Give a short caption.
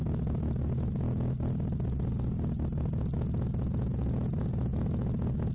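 Honda K20 inline-four engine heard at the tailpipe through a 70 mm Skunk2 Mega Power R exhaust and PLM header. It first runs at a steady low drone at low revs while the car rolls.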